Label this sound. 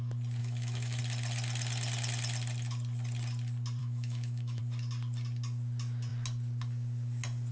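sewing machine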